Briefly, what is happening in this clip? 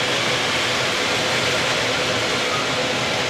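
Steady hiss of background noise with a faint low hum underneath, unchanging throughout, with no distinct events.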